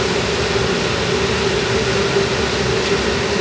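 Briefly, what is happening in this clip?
Steady roar of a Chinese restaurant's wok range, the gas burner and extraction running together with a steady hum.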